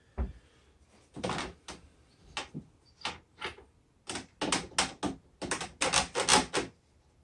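Bike repair stand's rotating clamp head and the clamped road bike clicking and knocking as the bike is turned round from upside down to upright: one low thump near the start, then a run of irregular clicks that come faster in the second half.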